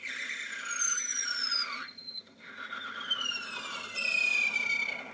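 Lathe parting tool squealing as it cuts through the spinning workpiece to part it off. The high-pitched squeal slides down in pitch twice, with a brief drop-out between the two sweeps, over the low hum of the running lathe.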